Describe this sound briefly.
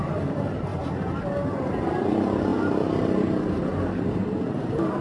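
Street traffic.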